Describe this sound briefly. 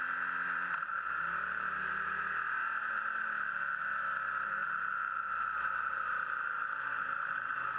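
BMW R1200GS boxer-twin engine running under way, its revs rising and falling through the bends, under a steady rush of wind noise.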